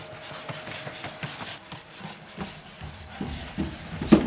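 Boston Dynamics SpotMini robot walking and climbing wooden stairs: its feet clack and knock irregularly on the wooden floor and steps, over the mechanical noise of its joints. The footfalls come faster and louder in the second half, and one hard knock near the end is the loudest.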